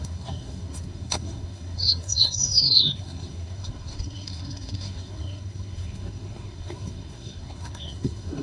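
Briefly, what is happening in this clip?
Small songbird calls: faint high chirps throughout.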